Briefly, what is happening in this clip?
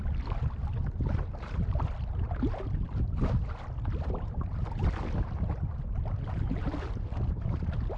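Water splashing and sloshing around a kayak, with wind rumbling on the microphone.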